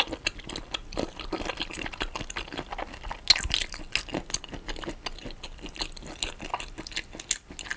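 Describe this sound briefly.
Close-miked wet chewing of marinated raw shrimp: many quick, soft, squelching clicks in an irregular stream.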